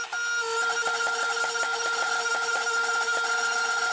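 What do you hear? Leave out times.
Hydraulic forging press running with a faint, steady whine while its dies flatten a hot, hole-drilled raindrop Damascus billet.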